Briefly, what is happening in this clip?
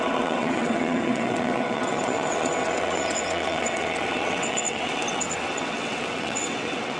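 G-scale model diesel locomotive running on the layout track, a loud, steady mechanical whine with several held tones.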